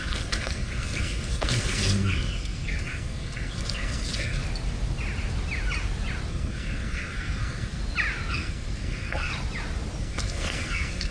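Small birds singing, with many short chirps and twitters throughout, and one sharp click about one and a half seconds in.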